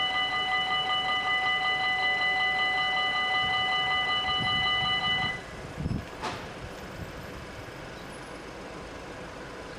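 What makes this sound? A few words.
crossing bell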